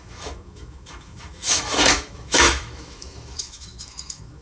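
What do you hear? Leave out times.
A bicycle headset bearing cover being slid down the steerer tube and set onto the head tube.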